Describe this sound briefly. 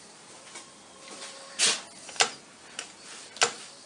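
Scattered metallic clicks and knocks at irregular intervals from a lathe apron gearbox being handled during reassembly, its levers being moved by hand.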